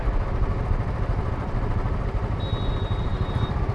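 Road noise of riding in close traffic among auto-rickshaws: a dense, rapidly fluttering engine rumble with wind on the microphone. A thin, high steady tone sounds for about a second past the middle.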